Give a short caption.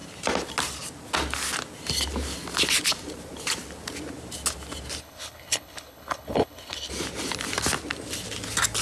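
Wooden rolling pin rolling over a slab of soft clay on a table, with hands pressing and patting it.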